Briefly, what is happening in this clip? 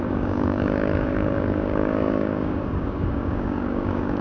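Honda Beat 110 Fi scooter's single-cylinder engine running while riding, its note dipping and rising several times as the throttle is eased and opened, over a low rush of wind noise.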